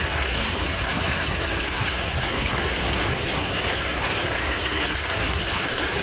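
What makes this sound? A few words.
train horn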